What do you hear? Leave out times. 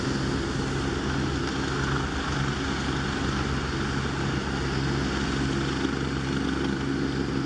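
Agusta A109 twin-turbine helicopter hover-taxiing: a steady rotor and turbine drone with a low hum running under it.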